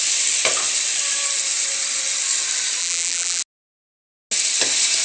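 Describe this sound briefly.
Chicken, tomatoes and ground spices sizzling in hot oil in an aluminium karahi, with a spatula stirring and scraping and giving repeated short clacks against the pan. The masala is being fried in with the chicken.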